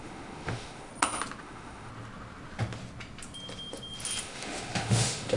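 Coins clinking and cash being handled at a shop cash register, with scattered clicks and a short high beep about midway.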